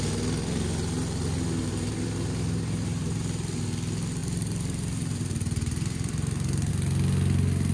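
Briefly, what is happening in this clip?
A few clicks.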